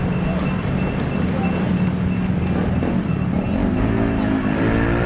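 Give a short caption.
Street traffic: motor vehicle engines running steadily.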